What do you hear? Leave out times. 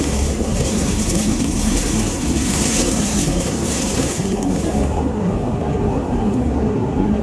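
Steady low rumble of a vehicle driving, heard from inside the cabin.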